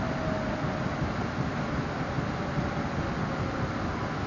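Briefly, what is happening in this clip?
An MBTA Green Line light-rail car running between stops, heard from inside the car: a steady rumble of wheels on rail and running gear.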